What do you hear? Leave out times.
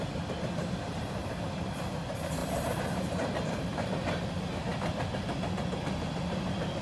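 Covered hopper cars of a freight train rolling past.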